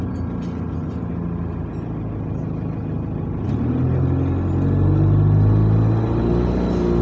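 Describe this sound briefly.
Bus engine heard from inside the passenger saloon.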